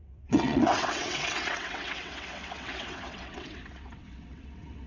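A Project Source Pro-Flush Eco pressure-assist toilet, 0.8 gallons per flush, flushing. A sudden loud whoosh starts under half a second in and fades over about three seconds into quieter running water.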